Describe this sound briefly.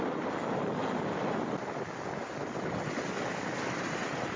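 Rough sea surging and breaking over rock armour in a steady wash of surf, with wind buffeting the microphone.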